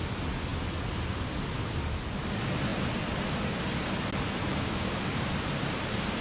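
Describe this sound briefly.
Waterfall pouring into its pool: a loud, steady rush of falling water.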